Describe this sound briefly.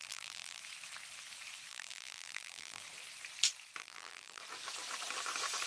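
Flour-coated flounder pieces frying in hot oil in a frying pan: a steady sizzle with fine crackling.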